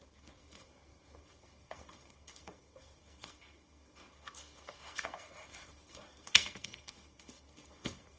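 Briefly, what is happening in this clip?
Soft taps and clicks of a plastic dough scraper on a stone-like countertop as bread dough is cut and handled.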